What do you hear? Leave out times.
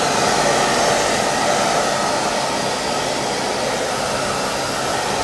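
Hand-held hair dryer blowing steadily, drying wet watercolour paint on paper.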